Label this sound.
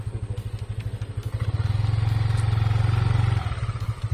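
scooter engine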